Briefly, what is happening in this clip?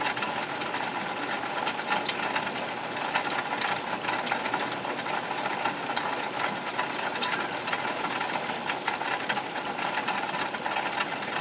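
Steady rush of running, splashing water in a garden pond.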